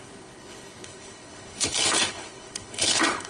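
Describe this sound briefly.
Chef's knife slicing an onion on a wooden cutting board.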